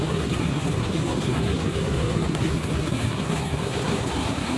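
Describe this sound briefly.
Single-cylinder direct-injection diesel engine of about 24–27 hp running steadily, driving a wood pellet mill.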